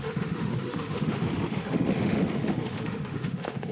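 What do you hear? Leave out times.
Royal Enfield motorcycle's single-cylinder engine running at low, steady road speed on a dirt track, a continuous low, choppy exhaust note.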